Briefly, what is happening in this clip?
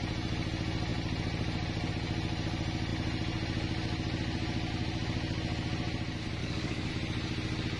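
Sawmill band saw running steadily while a wooden beam is fed through it and sawn lengthwise: an even motor hum under a constant hiss from the cut.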